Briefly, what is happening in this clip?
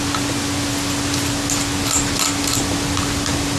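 Light clicks and taps of small hand tools against a Kodak Retinette II film camera being dismantled.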